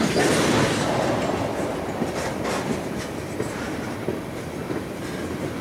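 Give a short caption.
Freight train cars (tank cars and boxcars) rolling past.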